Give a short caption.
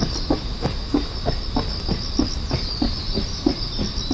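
Insects chirping in a steady pulsing high trill.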